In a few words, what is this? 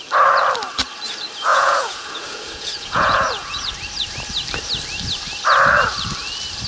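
roe deer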